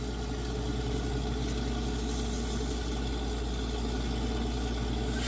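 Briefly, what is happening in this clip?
Truck-mounted borewell drilling rig running steadily while drilling, its engine giving a constant drone.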